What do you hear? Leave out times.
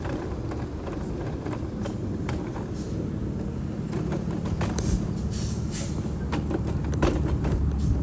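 Wheelchair rolling over city pavement.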